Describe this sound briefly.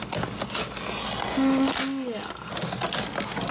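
Clear plastic blister packaging and a cardboard insert being handled and pulled apart.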